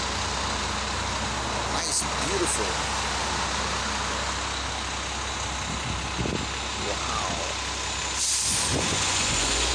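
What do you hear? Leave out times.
Articulated city bus pulling away from a stop.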